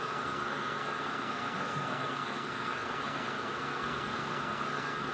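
Milling machine spindle running steadily with an even whine while an end mill takes a light finish pass in a slot in steel; the cut is so light it is barely making a noise.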